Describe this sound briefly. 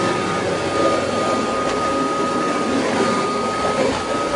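Kirby Heritage II Legend upright vacuum cleaner running, with a steady high motor whine over the rush of suction as it is pushed across felt floor padding. A few brief louder swells come and go.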